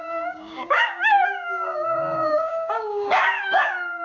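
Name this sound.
dog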